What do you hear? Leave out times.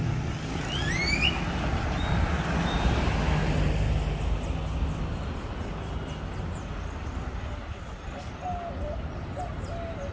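Street ambience: a steady low rumble of passing traffic.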